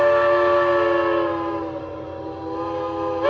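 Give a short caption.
A narrow-gauge steam locomotive's chime whistle blows a long, multi-note chord.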